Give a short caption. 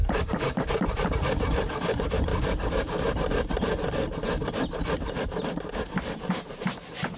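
Food prep on a wooden board.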